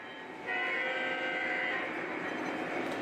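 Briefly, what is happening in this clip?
Model freight train running past, its diesel locomotive's sound system blowing the horn.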